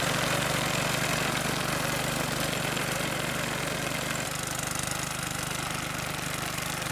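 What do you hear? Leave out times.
Small petrol engine of a Rotakt walk-behind mower running steadily under load as it cuts tall grass.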